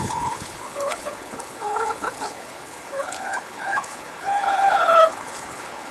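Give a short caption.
Hens clucking.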